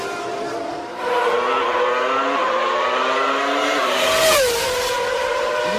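Formula One race car engines at high revs, several engine notes climbing in pitch together as the cars accelerate. About four seconds in, one car passes with a falling pitch and a rush of air.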